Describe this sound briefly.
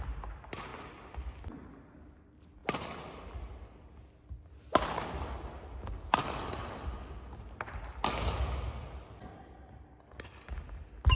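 Badminton rallies.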